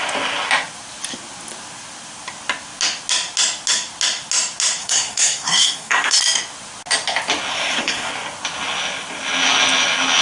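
A hammer tapping a steel rod against a lathe-chuck jaw clamped in a milling vise, about a dozen sharp metallic taps at roughly three a second, to nudge the jaw into line under a dial indicator. A steady machine hum runs at the start, stops with a click, and comes back near the end.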